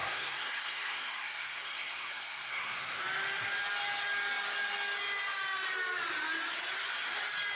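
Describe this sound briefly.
Corded electric drill run in repeated short spurts on a wooden door's hinges, its motor pitch rising and falling with each pull of the trigger.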